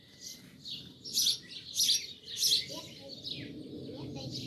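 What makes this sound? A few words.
parrot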